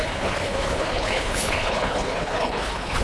Nightlife in front of Cafè a Brasileira, 2am